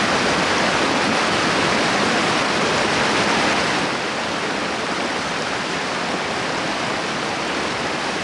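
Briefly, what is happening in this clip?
River rapids rushing over boulders: a continuous hiss of white water.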